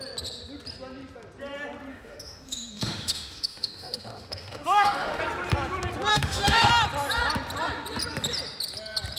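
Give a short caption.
Live basketball play on an indoor wooden court: a basketball bouncing and thudding.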